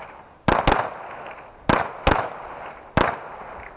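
Five pistol shots from two shooters firing side by side, unevenly spaced, with a quick pair about a second in. Each shot cracks sharply and trails off in a short echo.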